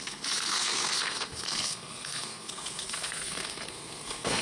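Hardware kit being handled in its cardboard box: plastic packaging crinkling and rustling with the small metal bolts and fittings in a clear bag clinking, and a thump about four and a half seconds in.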